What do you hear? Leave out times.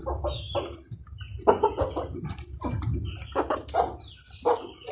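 Aseel chickens clucking, a quick run of short calls one after another.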